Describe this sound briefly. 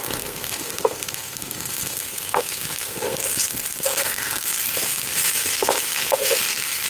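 Vegetables sizzling on a flat stone heated over a campfire, the hiss rising and falling, with a wooden spatula scraping and turning them and scattered sharp crackles and clicks.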